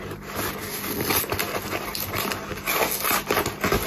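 Fingernails scratching and picking at a sealed cardboard box, trying to get it open. Faint scrapes with a few sharper taps later on.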